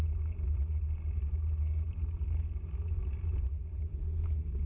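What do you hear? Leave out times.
Steady low rumble of wind and trail vibration on a handlebar-mounted GoPro Hero3+ Black as a mountain bike rolls along dirt singletrack, with scattered clicks and knocks from the bike going over bumps.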